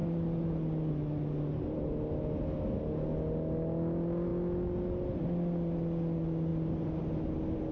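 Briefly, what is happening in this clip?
Suzuki superbike's engine running on the move, its pitch rising and falling in slow waves as the throttle is opened and eased.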